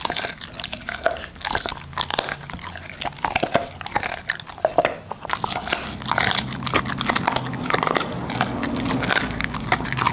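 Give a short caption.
Siberian husky chewing raw meat and bone, a steady run of sharp, irregular crunches and bites.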